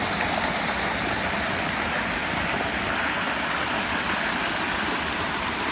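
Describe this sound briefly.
Water running and splashing steadily down a man-made rocky cascade of boulders into a pond.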